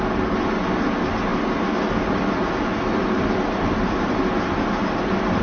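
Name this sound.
background hum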